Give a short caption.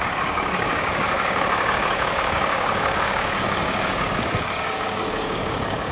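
Diesel engine of an Isuzu FVM 1400 truck idling steadily.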